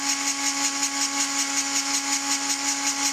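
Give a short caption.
A Dremel-type rotary tool spins a belt-driven tool post grinder at high speed while a 7x mini lathe turns its chuck. The grinding point works on the chuck jaws, giving a steady high whine and hiss with a fast, even flutter.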